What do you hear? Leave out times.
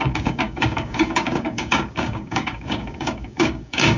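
Screwdriver taking out the small Phillips screws that hold a desktop motherboard in its steel chassis: several runs of rapid clicking and scraping as it turns.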